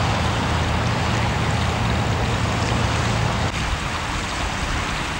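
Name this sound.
wind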